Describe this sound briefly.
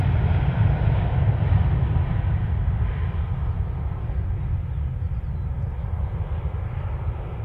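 Airbus A321's twin jet engines at takeoff power as the airliner accelerates down the runway. A loud, steady rumble slowly fades and loses its higher tones as the aircraft pulls away.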